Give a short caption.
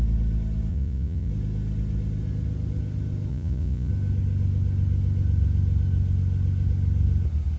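BMW Z3 M Coupe's S52 3.2-litre straight-six starts and settles into a steady idle through Eisenmann Race axle-back mufflers on the stock headers and midsection.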